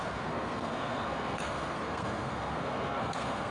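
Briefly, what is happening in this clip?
Badminton rally.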